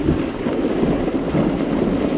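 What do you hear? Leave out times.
Wind rushing over the microphone at speed.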